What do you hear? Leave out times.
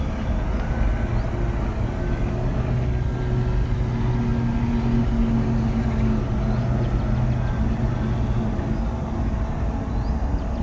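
Motors and propellers of a radio-controlled 1:40 model catamaran ferry running on the water. Their hum steps up and down in pitch as the throttle changes, over a steady rushing background.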